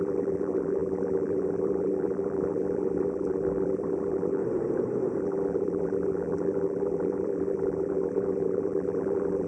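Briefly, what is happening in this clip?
Steady, muffled rush of flowing river water heard underwater, an even noise with no breaks or events.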